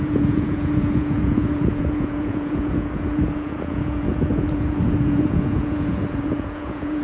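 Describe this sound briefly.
Steady hum of the passing Great Lakes self-unloading bulk carrier Algoma Sault, one constant tone from the ship's machinery, over low rumbling wind noise on the microphone.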